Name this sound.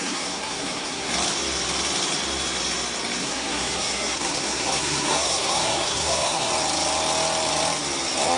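toy chainsaw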